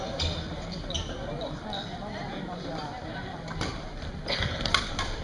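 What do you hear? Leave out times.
Badminton rackets striking a shuttlecock during a rally: sharp smacks at irregular intervals, over the steady chatter of a sports hall.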